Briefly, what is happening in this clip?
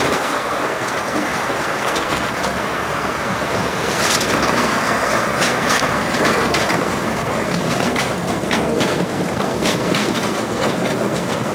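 A 15-inch gauge miniature train heard from its open carriage: a steady rumble as it runs.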